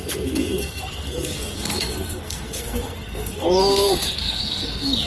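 Domestic pigeons cooing steadily, with one louder coo about three and a half seconds in. A series of high falling chirps from a smaller bird comes in just before it and repeats toward the end.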